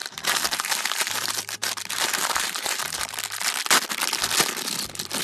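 Thin clear plastic packaging bag crinkling continuously as hands handle and open it, with sharper crackles about four seconds in.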